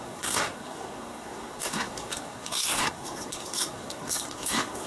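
Crispy potato chips being bitten and chewed: a string of short, sharp crunches, the loudest about three seconds in.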